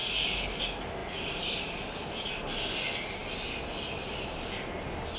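A nail file rasping on a parrot's claws in a run of uneven strokes, a scratchy high hiss with short breaks between strokes.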